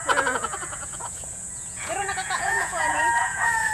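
A rooster crowing: a short call about a quarter second in, then one long crow from about two seconds in that holds steady and trails off near the end.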